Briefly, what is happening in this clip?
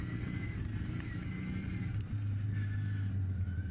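Racing ride-on lawn mower's engine running hard, heard up close from a camera mounted on the mower, its pitch rising and falling again and again as the driver gets on and off the throttle round the track.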